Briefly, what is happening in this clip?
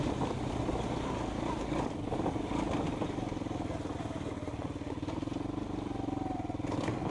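A vehicle engine running at changing speed.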